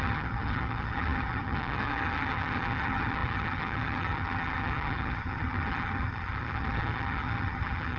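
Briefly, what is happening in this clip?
Wind buffeting the microphone of a handlebar-mounted GoPro HD Hero2 on a moving bicycle, over the rumble of the tyres on the road.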